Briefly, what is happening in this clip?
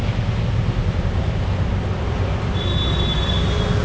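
Heavy rain falling, a steady hiss over a low rumble.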